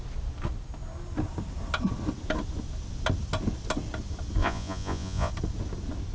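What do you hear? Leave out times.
Hand wrench clicking and clinking against the nuts and bracket of a GMC Acadia's rear engine mount as the bolts are loosened: scattered metal clicks.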